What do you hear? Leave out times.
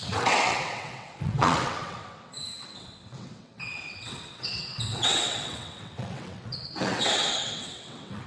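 A squash rally.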